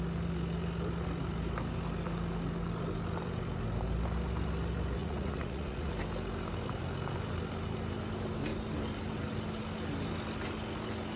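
Jeep Wrangler crawling slowly over a rocky dirt trail: the engine runs with a steady low hum while the off-road tyres crunch over gravel and stones, giving scattered small clicks.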